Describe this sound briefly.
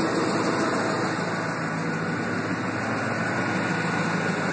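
2004 Ford F-150 engine idling steadily, with the tick that a newly installed VCT (variable cam timing) solenoid has not cured.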